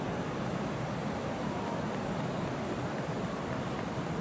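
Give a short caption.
Steady rushing of a shallow river running over riffles.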